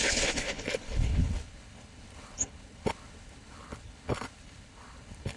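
Wings of a large corvid flapping hard as it takes off from a post: a quick flurry of wingbeats for about a second, then a lower whoosh. After that, five faint soft calls follow at intervals of roughly half a second to a second.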